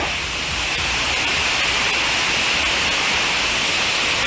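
DHX-400 Nimbus hybrid rocket engine, burning paraffin wax with nitrous oxide, firing on a test stand: a steady, even roar with a strong hiss, holding at one level throughout. The combustion casing is failing at the side during this firing.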